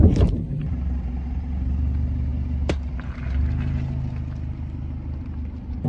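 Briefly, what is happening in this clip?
A car tyre crushes plastic tubs of water beads.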